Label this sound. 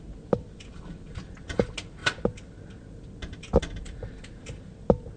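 clicks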